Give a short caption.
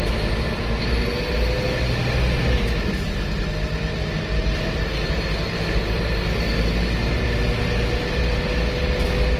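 Scania K230UB bus's rear-mounted five-cylinder diesel engine pulling the bus along, heard from inside the saloon.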